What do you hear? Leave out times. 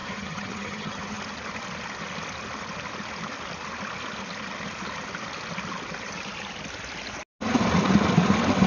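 A small stream running steadily over rock, water trickling and splashing down a narrow rocky channel.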